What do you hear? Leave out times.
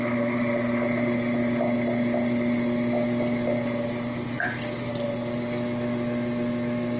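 Electric pottery wheel running with a steady motor whine while wet hands press and rub on clay being centered.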